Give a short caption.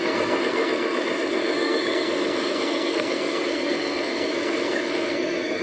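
Radio-controlled Volvo FMX 8x8 dump truck model running with a continuous engine-like drone as it drives through sand.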